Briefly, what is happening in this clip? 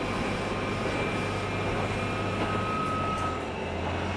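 Cabin running sound of a JR KiHa 11 diesel railcar: a steady low engine drone, with a thin whine that slowly rises in pitch as the car runs.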